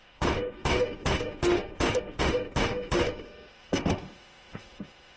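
Rubber mallet striking a soap stamp pressed onto a bar of soap on a timber board: eight steady blows about two and a half a second, then a pause and two quick taps together.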